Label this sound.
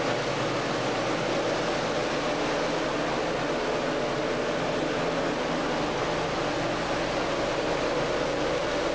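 fan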